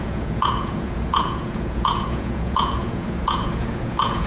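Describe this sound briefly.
A steady percussive beat keeping time for the dancers.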